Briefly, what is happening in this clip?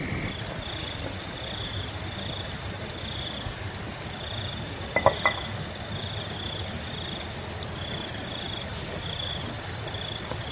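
Outdoor animal calls: a steady high-pitched drone with a rapid string of short, evenly repeated chirps.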